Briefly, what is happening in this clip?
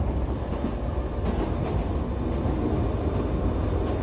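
Yokohama Municipal Subway 3000A-series train running, heard from inside the car: a steady rumble of wheels on rail with clacks over the rail joints.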